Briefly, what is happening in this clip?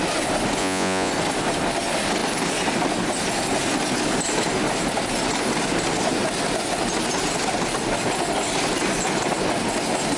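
Freight train's boxcars and hopper wagons rolling past close by: steel wheels on the rails making a loud, steady running noise that goes on without a break.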